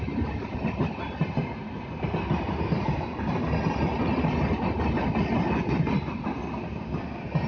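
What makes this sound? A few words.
diesel train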